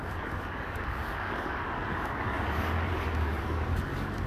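Street traffic noise: a passing vehicle's rumble swells after about two seconds and eases off near the end.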